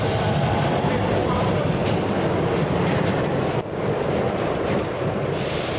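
Osaka Municipal Subway 20 series train departing the station and running away along the track, wheels clattering on the rails. There is a sudden short dip in the sound about three and a half seconds in.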